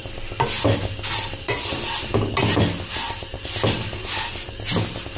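Dry-roasting paper poha (thin flattened rice) being stirred with a wooden spatula in a non-stick pan: the flakes rustle and scrape against the pan in several irregular strokes. The dry, rustling sound is the sign that the flakes have turned crisp.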